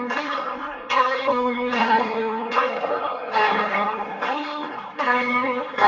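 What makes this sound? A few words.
church bell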